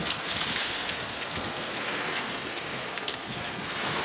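Graupel (soft hail, small rime pellets) falling steadily: a continuous fine hiss of pellets landing on snow and ground, with faint scattered ticks.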